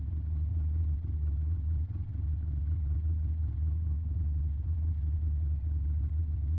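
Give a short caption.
Off-road vehicle engine idling steadily.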